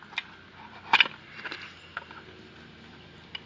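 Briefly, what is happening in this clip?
Cardboard box of new brake pads being opened and handled: crinkling packaging and scattered small clicks.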